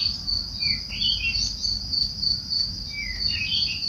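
Insects trilling steadily on one high pitch, with short bird chirps scattered through and a faint low rumble underneath.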